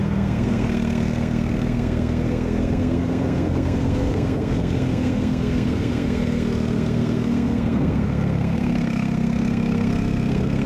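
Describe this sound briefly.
Loud single-cylinder engine of a Margay Ignite K3 racing kart, heard onboard while lapping at speed.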